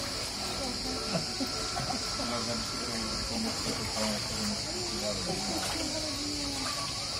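Steady high-pitched buzz of cicadas over the distant, overlapping voices of people chatting and calling in and around a swimming pool.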